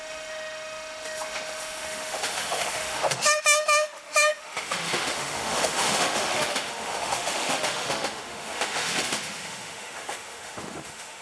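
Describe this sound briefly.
A steady ringing tone.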